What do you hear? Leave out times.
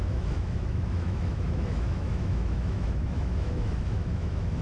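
Wind buffeting the microphone on the open deck of a moving ferry, mixed with the rush of water along the hull. Loud and steady, heaviest in the low end.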